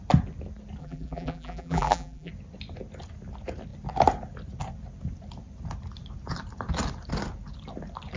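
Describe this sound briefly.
A puppy biting and chewing a raw carrot: irregular sharp crunches, some much louder than others, with short pauses between bites.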